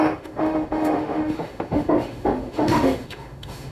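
Scattered light clinks and knocks of dishes on a table during a meal, with a sharper knock right at the start, along with the sounds of someone eating by hand.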